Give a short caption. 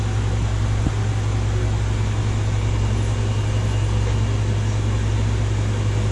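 Steady low hum and whir of a running fan, unchanging throughout.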